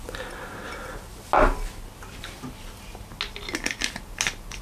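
A single short loud vocal burst from a man, such as a cough or grunt, about one and a half seconds in. It is followed near the end by a scatter of light clicks and taps.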